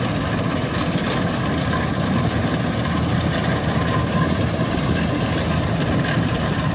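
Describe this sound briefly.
Kubota DC-93 rice combine harvesters running steadily, the nearer one's diesel engine working under load as it cuts flattened rice in deep mud.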